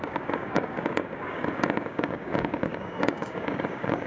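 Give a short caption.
Fireworks display: a sustained barrage of aerial shell bursts, with many sharp bangs following one another with no pause.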